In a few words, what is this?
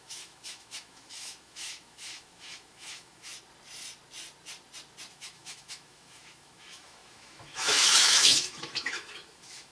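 razor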